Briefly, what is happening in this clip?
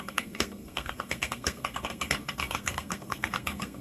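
Continuous fast typing on an AR87 mechanical keyboard with lubed Cherry MX Black linear switches, 70 g springs, switch films and silicone dampening foam: a steady stream of keystrokes.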